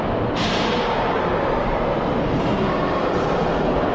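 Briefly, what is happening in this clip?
Busy indoor ambience of a large, echoing museum hall.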